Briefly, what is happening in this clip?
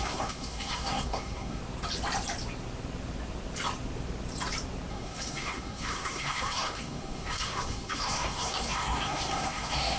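Water running and splashing at a bathroom sink in a stop-start pattern, over a steady low electrical hum.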